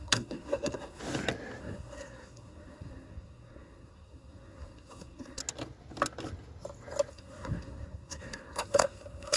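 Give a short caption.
Scattered clicks, taps and rustles of a hand working the plastic brake light switch and its wiring connector on a VW Golf 7's brake master cylinder.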